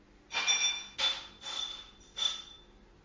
ice cubes in glass
4 ice cubes falling in a tumbler